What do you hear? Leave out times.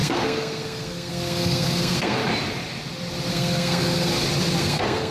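Anyang C66 open-die forging hammer striking a hot workpiece on the anvil.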